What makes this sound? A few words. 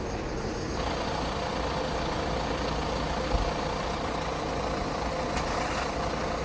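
vehicle engine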